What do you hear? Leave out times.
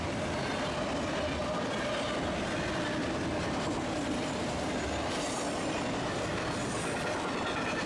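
Double-stack intermodal freight train rolling past at speed, its wheels clattering over the rails, with scattered sharp knocks and a steady whine under the rumble.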